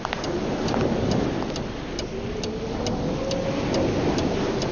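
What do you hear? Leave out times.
A clock ticking steadily and regularly in a quiet room.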